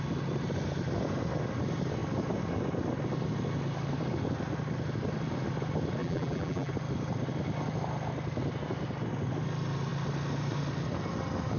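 Honda ATV engine running steadily while riding, a constant low engine hum with no change in speed.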